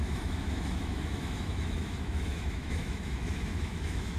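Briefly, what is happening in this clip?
Freight cars of a Union Pacific manifest train rolling past: a steady rumble of wheels on rail, with wind noise on the microphone.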